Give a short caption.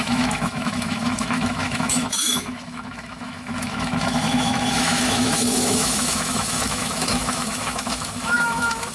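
Ramen broth bubbling in a glass saucepan, with a utensil stirring the noodles and clicking against the glass now and then.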